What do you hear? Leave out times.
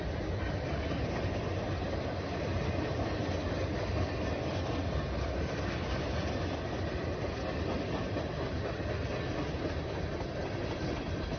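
Lake State Railway freight train's covered hoppers and tank cars rolling past on the rails, a steady rumble that goes on without a break.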